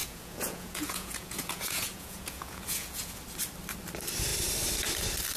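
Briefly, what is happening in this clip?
A stack of Pokémon trading cards being flipped through by hand.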